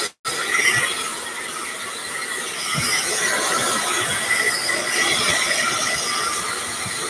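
Hair dryer running on high: a steady blowing rush with a thin whine from its motor. The sound cuts out completely for a moment just after the start.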